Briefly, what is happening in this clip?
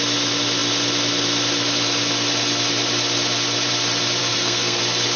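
Knife-making belt grinder running steadily while a knife blade's bevels are ground against the abrasive belt.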